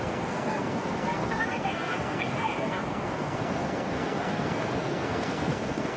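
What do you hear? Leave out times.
Shallow river water rushing steadily, with children splashing as they wade and swim.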